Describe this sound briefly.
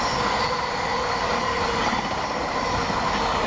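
Container freight train's wagons rolling past close by at speed: a loud, steady rumble of wheels on rail with a faint high whine running through it.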